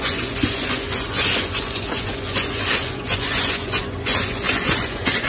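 Raw minced-beef hamburger patty being tossed and slapped from one plastic-gloved palm to the other: an irregular patter of soft, wet slaps with the rustle of the thin plastic gloves.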